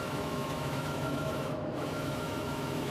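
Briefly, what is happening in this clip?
Roland wide-format inkjet printer printing on vinyl film, its print-head carriage sweeping across the sheet.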